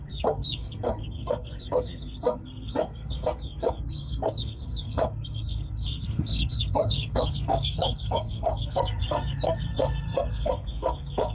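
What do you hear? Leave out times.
Mother hen clucking over her young chicks.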